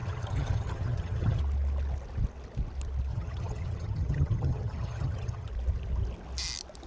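Small mountain creek running steadily over a constant low rumble, with a brief high hiss about two-thirds of the way through.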